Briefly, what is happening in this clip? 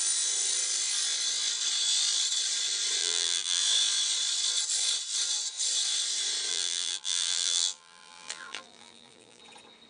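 Hollowing tool cutting the inside of an oak crotch hollow form spinning on a wood lathe.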